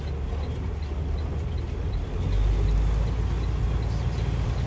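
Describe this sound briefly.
Heavy rain beating on a semi-truck's cab and windshield over the low rumble of the truck's diesel engine, heard from inside the cab.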